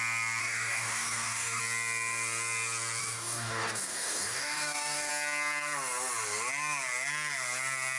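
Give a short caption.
Irregular clicks and knocks of tool handling.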